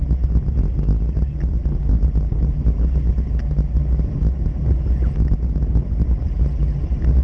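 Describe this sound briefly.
Wind buffeting a GoPro's microphone on a fast bicycle descent: a steady, loud, low rumble.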